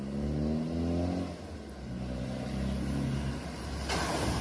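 A 4x4's engine revving with a rising pitch, easing off briefly about one and a half seconds in, then pulling again as it drives toward the flooded ford. A loud rushing hiss joins about three and a half seconds in.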